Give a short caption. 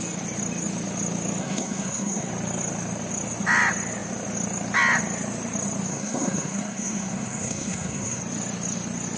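Outdoor ambience: a steady high-pitched insect chirring.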